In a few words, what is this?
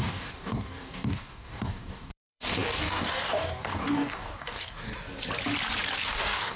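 water splashing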